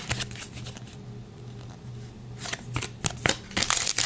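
Trading cards and a foil card pack being handled by hand: a few sharp flicks of card stock, a quieter pause, then a quick run of ticks and rustles in the last second and a half.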